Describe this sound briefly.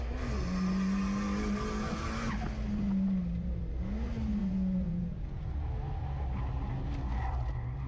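Turbocharged Toyota AE86 heard from inside the cabin, its engine revving up and falling back again and again as it is driven hard around a tight circuit. The tyres squeal in places through the corners.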